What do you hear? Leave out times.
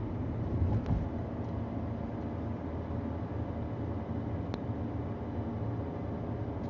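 Steady engine and road noise of a moving car heard from inside the cabin: a low rumble with a few faint clicks.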